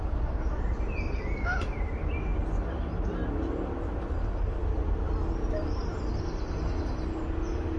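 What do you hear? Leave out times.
Outdoor ambience: a steady low rumble.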